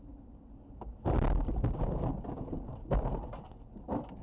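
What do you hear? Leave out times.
Steady road and engine drone heard from inside the car.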